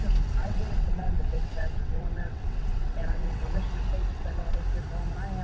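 Road and engine rumble heard inside a moving car's cabin as it slows behind stopped traffic, easing off a little near the end. Faint radio talk runs over it.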